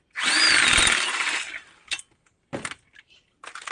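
Impact wrench with a 19 mm socket tightening the nuts on the strut-to-steering-knuckle bolts. It makes a long run of about a second and a half with a whine that changes pitch, then several short bursts as the nut seats.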